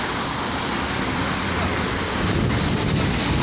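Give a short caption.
Street traffic noise.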